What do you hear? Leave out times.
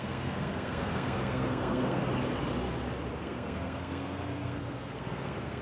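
Busy highway traffic.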